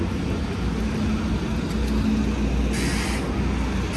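Street traffic: a vehicle engine running with a steady low hum, and two short hisses about three and four seconds in.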